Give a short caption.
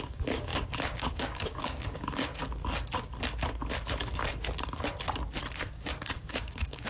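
Close-miked chewing of enoki mushrooms in thick red sauce: wet mouth sounds with many small crunches and clicks.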